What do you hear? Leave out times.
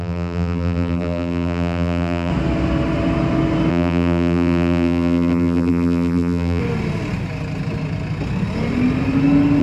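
JCB 3DX backhoe loader's diesel engine working under load while it scoops and carries sand.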